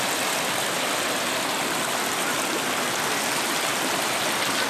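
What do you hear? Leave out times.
Shallow, clear stream flowing over a stony bed: a steady sound of running water.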